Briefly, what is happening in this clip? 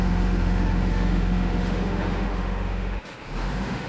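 Truck engine sound running at a steady low rumble.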